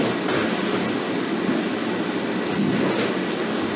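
Short thuds and slaps of a kickboxing drill, feet on the floor and glove or kick contact: two near the start and two more near the end, over steady background noise.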